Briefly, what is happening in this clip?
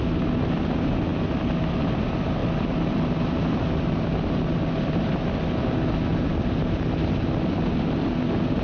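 Four-cylinder sport motorcycle engine running at a steady cruising speed, with wind and road rush over its steady hum.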